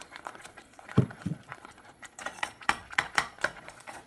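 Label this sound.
frying pan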